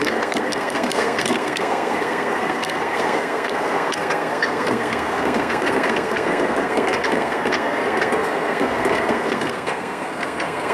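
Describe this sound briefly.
Keisei electric commuter train heard from inside the car while running.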